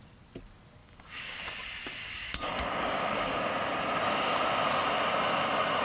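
APG personal canister gas stove being lit: gas starts hissing from the burner about one and a half seconds in, a sharp click about a second later as the igniter sparks, then the lit burner hisses steadily and somewhat louder.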